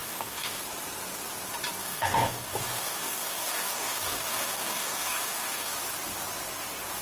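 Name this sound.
frying food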